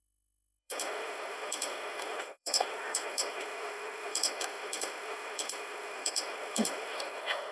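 Computer mouse clicking, about fifteen sharp single clicks at irregular intervals, over a faint hiss that cuts out now and then.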